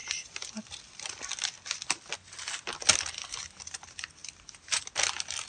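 Small plastic bags of diamond-painting drills crinkling as they are handled and sorted, in irregular bursts that are loudest about two and a half and five seconds in.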